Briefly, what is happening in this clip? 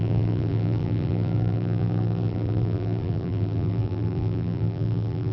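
Steady low rumble, even in level throughout.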